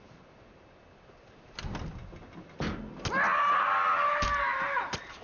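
Several heavy thuds and bangs starting about one and a half seconds in, then a person screaming, high and strained, for nearly two seconds.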